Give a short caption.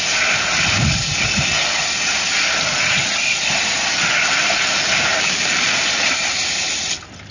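Garden hose spray nozzle hissing steadily as its jet hits plastic toys in a plastic tub, with patches of heavier splashing now and then.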